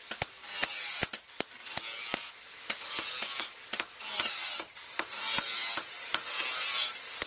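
Hand hammer striking a red-hot steel knife blade on a steel post anvil, sharp blows coming every half second or so at an uneven pace, over a steady high hiss.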